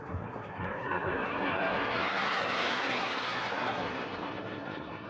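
Formation of three fighter jets passing overhead: a jet roar that swells to its loudest about two and a half seconds in and then eases off, with a thin whine falling in pitch as they come over.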